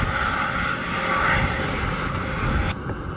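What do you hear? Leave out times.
Jet engines of a large twin-engined business jet rolling out after landing.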